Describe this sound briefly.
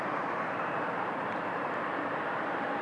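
A car passing on the road and fading away, its tyre noise slowly dying down, over a faint steady whine of jet engines from the airport.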